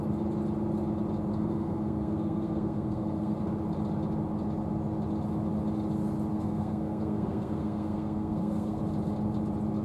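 Steady running noise heard inside the carriage of a GWR Class 158 diesel multiple unit at speed: the drone of the diesel engine with a steady low hum, over continuous wheel and track noise.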